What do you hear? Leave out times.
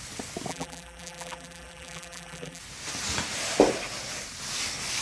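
Gurgling from a woman's abdomen as hands press on her belly in visceral manipulation, picked up by a microphone held close to the belly: scattered short gurgles and crackles.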